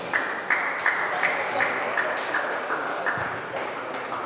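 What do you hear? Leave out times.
Table tennis balls clicking off bats and table tops, many sharp knocks through the hall.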